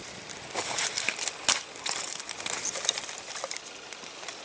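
Small dry branches being laid onto a young campfire, rustling and snapping as they go down, with the fire crackling. A few sharp cracks come in the first two seconds, then the crackling grows quieter.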